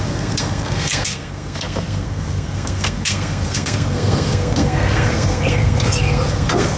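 Plastic parts of a 2016 Toyota Camry's door handle and door trim being handled and fitted together: a handful of sharp clicks and knocks at irregular spacing.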